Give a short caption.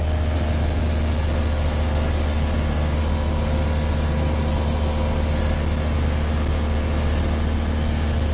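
Hi-MAX ultralight's engine and propeller droning steadily in flight, heard from inside the cockpit, with a deep steady hum and a few constant tones above it.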